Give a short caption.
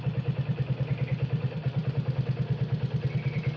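Yamaha Jupiter MX's 135 cc liquid-cooled single-cylinder four-stroke engine idling steadily on its stand, with a quick, even exhaust beat.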